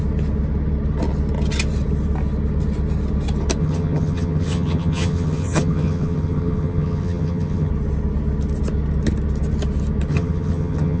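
Semi-truck's diesel engine idling steadily under the cab, with scattered clicks and scrapes of a cardboard box being opened and handled close by.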